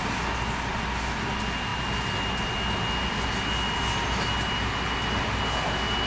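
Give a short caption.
Running sound inside the motor car of a 223 series 2000 electric multiple unit: a steady low rumble of wheels on rail.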